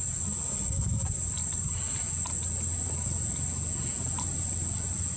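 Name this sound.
insects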